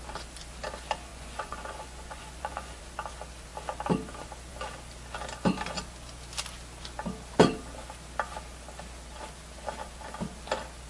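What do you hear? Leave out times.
Light metallic clicks and ticks at an uneven pace.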